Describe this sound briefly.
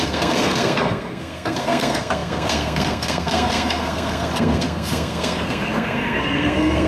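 Peterbilt 320 CNG garbage truck with an Amrep body working at the curb: the engine runs steadily under repeated loud clanks and bangs of the body's equipment.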